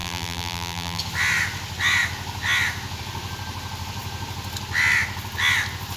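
A bird giving short calls in two runs of three, each call about half a second apart, over a steady low hum.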